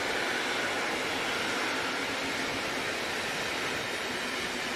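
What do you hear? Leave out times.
A train rolling past on the line.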